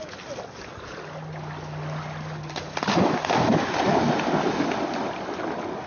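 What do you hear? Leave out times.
Dobermanns splashing through shallow lake water.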